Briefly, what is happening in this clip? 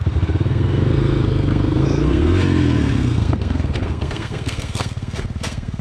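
Dirt bike engine running close to the microphone.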